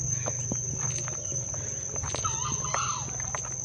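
A single fowl call, about a second long, a little past halfway through, over a steady high-pitched insect drone.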